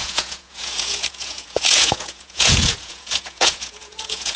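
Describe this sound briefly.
Plastic packaging and bubble wrap being handled and unwrapped from a graphics card: irregular rustles and crinkles with short pauses between them.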